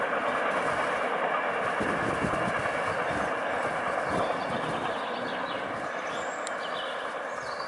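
Freight train of tank wagons rolling away along the track, the noise of its wheels on the rails slowly fading.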